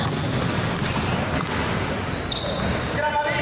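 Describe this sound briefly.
Basketball game sounds in a gym: the ball bouncing on a hardwood court, with many short, high squeaks from sneakers on the floor and players calling out to each other, all with the echo of a large hall.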